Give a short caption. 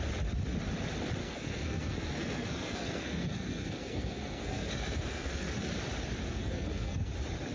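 Wind buffeting a phone microphone by the lakeshore.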